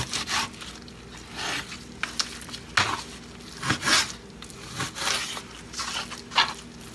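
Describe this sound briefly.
Chef's knife cutting raw chicken breast on a plastic cutting board: irregular knocks of the blade on the board.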